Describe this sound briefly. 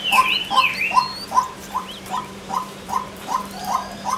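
Female white-breasted waterhen calling.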